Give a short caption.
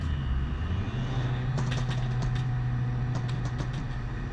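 Abarth 595 Turismo's tuned 1.4 turbo four-cylinder with an Akrapovic exhaust, running under way with its note rising and falling as it accelerates and eases off.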